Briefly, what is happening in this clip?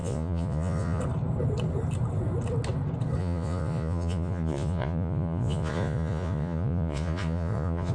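Close-up eating sounds: chewing and biting as meat is gnawed off a barbecue rib bone.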